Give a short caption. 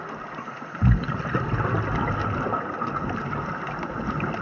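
Underwater noise heard through a camera housing, with a scuba diver's breathing.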